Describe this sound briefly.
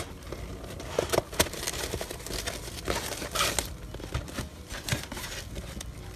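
Crinkling and rustling of a slick, smooth-surfaced fabric organizer bag being handled while its hook-and-loop (velcro) lid is pressed into place and the bag is opened, with a few rasping tears.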